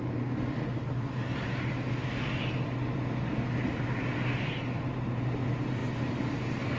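Engine and road noise of a moving car heard from inside the cabin: a steady low drone under a broad hiss that swells and fades a few times.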